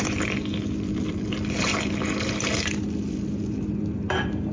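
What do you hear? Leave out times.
A wire whisk mixing whole-wheat flour in a bowl as water is poured in.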